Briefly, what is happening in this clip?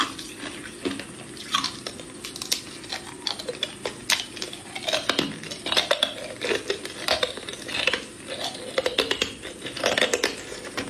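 Hard clear ice being bitten and chewed close to the microphone: a steady run of sharp crunches and cracks, one after another.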